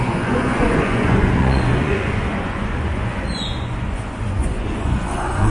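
City street ambience dominated by the steady noise of motor traffic on the road.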